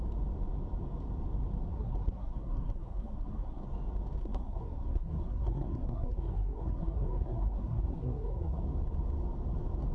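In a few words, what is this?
car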